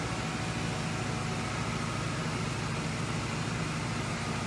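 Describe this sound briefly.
Aprilia sport bike's engine on a braked roller dynamometer: the revs fall away as the throttle closes at the top of a full-power pull.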